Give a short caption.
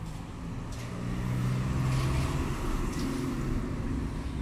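A motor vehicle passing on the road ahead.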